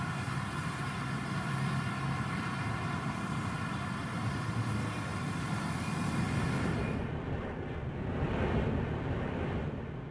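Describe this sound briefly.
Jet airliner engines climbing out overhead: loud engine noise with a steady whine of several tones.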